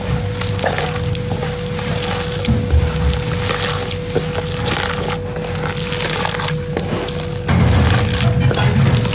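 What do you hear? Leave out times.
Hands squeezing and kneading raw ground meat with yellow split peas and herbs in a stainless steel pot.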